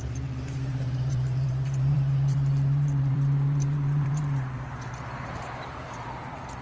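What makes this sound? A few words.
vehicle engine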